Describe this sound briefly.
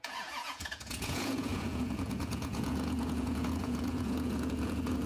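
Chrysler 440 big-block V8 with a cross-ram intake and a .760-inch-lift cam being started on an engine run stand.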